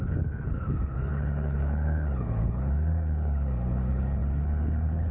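BMW K1600 GTL's inline-six engine running under way, its pitch dipping about two and a half seconds in and then rising again as the revs drop and pick back up, with a whine that follows the engine speed.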